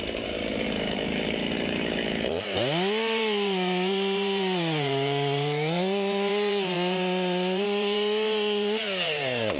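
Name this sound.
chainsaw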